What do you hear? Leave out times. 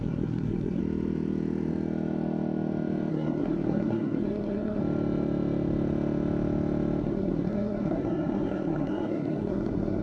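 Yamaha Grizzly ATV's single-cylinder four-stroke engine running steadily while the quad cruises down a road, a constant engine drone at an even speed.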